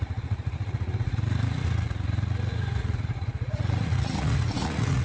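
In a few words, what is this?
motorcycle engine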